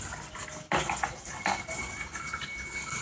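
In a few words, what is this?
pouring water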